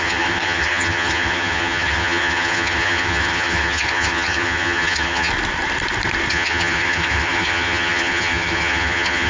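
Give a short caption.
Steady wind rushing over an action camera's microphone during a tandem paraglider flight.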